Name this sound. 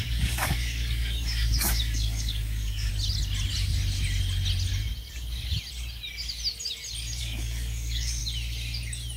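bird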